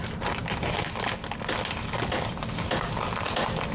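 Plastic food packaging crinkling in irregular bursts as it is handled, with light clicks and rustles.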